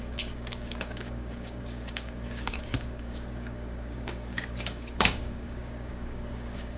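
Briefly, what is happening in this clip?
Scattered, irregular light clicks and taps of small objects being handled on a table.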